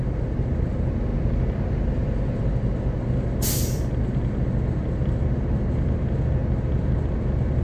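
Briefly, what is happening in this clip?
Heard from inside the cabin of a 2007 Solaris Urbino 12 III city bus, its DAF PR183 diesel engine and ZF 6HP-504 automatic gearbox run steadily under way.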